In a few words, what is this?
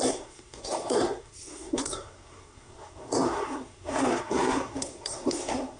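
handling noise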